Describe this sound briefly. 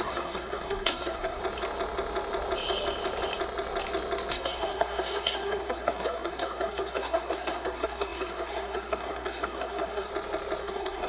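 Small electric motor of a rotating display turntable running steadily, with an even, pulsing hum and a few faint clicks.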